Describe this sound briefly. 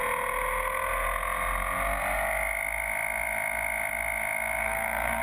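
Twin brushless electric motors and propellers of a Multiplex Twinstar RC plane whining, heard from on board.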